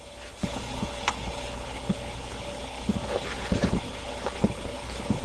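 Magazine pages being handled and turned, a few soft rustles and clicks, over a steady electrical hum in the room tone.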